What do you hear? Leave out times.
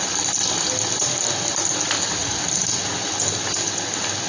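Hot oil sizzling as batter-coated potato balls (batata vada) deep-fry in a kadhai: a steady sizzle with frequent small crackles.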